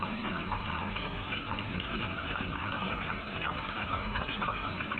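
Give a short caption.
Small rock water feature trickling and dripping steadily into a shallow basin.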